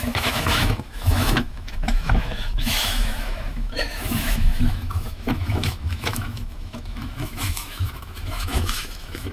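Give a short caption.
Irregular handling noise of manual work: clicks, rubbing and light knocks of tools and parts.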